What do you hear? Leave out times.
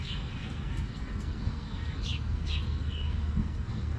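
Wild songbirds chirping, short separate calls scattered throughout over a low outdoor rumble.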